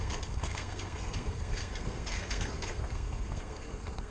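Riding noise from a moving bicycle: a steady low rumble of wind on the microphone with irregular light clicks and rattles.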